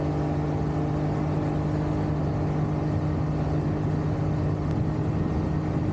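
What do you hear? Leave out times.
Outboard motor pushing a small aluminium boat at steady planing speed, with wind and water rushing past.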